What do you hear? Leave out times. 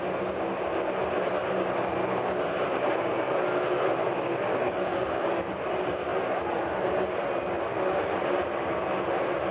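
Motorcycle engines running continuously as riders circle inside a steel-mesh globe of death, making a loud, steady noise.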